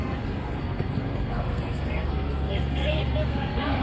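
Steady low rumble of road traffic that swells in the second half, with indistinct crowd chatter that gets a little clearer near the end.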